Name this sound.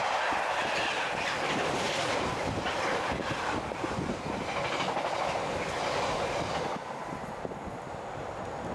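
freight train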